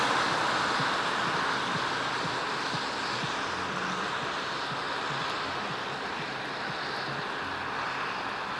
Av. de la Libération, Malmedy, Belgique - Sounds from the N68
Wet road, cars and a scooter passing by.
Sounds coming from the hangar also, somebody moving metallic things.
Tech Note : Sony PCM-D100 internal microphones, wide position.